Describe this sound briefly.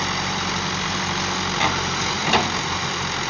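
Diesel engines of a Swaraj tractor and a JCB backhoe loader running steadily, the tractor under heavy load pulling a sand-laden trolley through soft sand. Several short sharp knocks sound over the engines.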